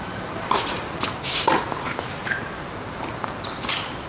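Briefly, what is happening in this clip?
Tennis ball being hit back and forth in a doubles rally on a hard court.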